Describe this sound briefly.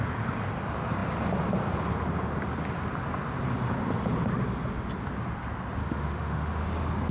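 Steady outdoor rumble of distant traffic with a low hum, and a few short, sharp knocks of a soccer ball being kicked.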